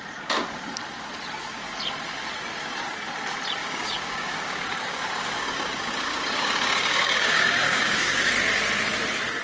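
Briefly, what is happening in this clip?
A motor vehicle passing.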